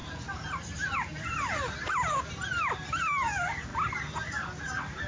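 Young Bichon Frise puppies whimpering and squeaking as they play-wrestle: a run of short, high-pitched whines that mostly slide downward, thickest around the middle.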